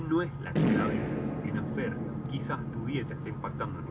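Voices, broken about a second in by a sudden loud bang whose noisy tail dies away over about a second.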